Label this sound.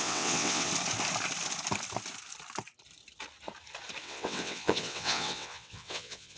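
concrete pouring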